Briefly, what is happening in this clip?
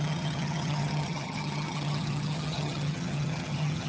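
Several Moki five-cylinder radial engines idling together in large-scale RC Wilga models: a steady, loud, low drone.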